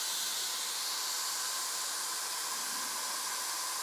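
Hamburger patties sizzling with a steady hiss, pressed between the closed top and bottom grill plates of a Cuisinart Griddler contact grill.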